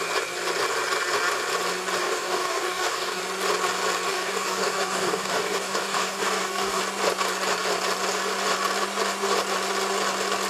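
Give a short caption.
Electric countertop blender running steadily, blending ice with banana and pomegranate: a loud, even whir over a constant motor hum, with scattered sharp rattles from the ice.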